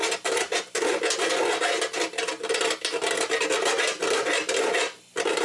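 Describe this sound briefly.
Small hand file rasping back and forth in quick strokes on the edge of a hole in a sheet-steel panel, cleaning up and opening out the hole.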